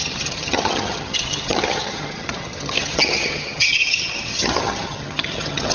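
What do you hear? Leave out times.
Tennis balls struck by rackets and bouncing on a hard court during rallies, a string of sharp knocks, with short high squeaks of shoes on the court.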